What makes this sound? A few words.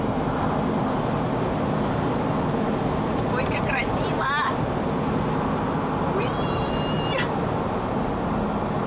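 car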